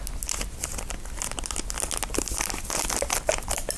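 Small clear plastic bag crinkling and crackling as fingers handle and open it, the crackles thickening and getting louder about halfway through.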